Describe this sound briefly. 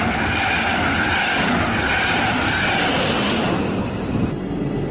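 Double-deck regional train approaching with a low rumble.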